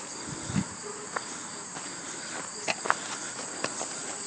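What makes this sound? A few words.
insects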